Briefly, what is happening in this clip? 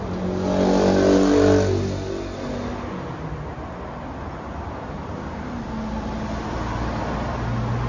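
Road traffic: motor vehicles driving past close by, one after another, over a steady rumble.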